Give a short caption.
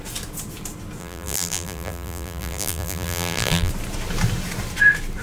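Baseball trading cards being handled and flipped through by hand.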